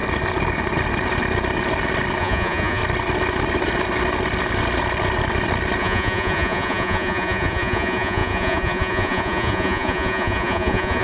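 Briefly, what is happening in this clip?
Kubota tractor's diesel engine running steadily while it drives a rotary cutter (bush hog) that is mowing grass: a constant machinery drone with a few steady whining tones over it.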